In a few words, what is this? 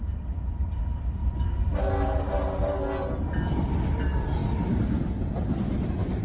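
freight train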